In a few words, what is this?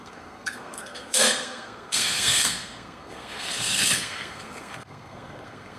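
staple gun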